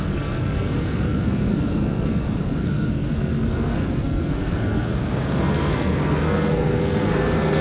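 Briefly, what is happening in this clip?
Motorcycle engines revving over a steady low rumble.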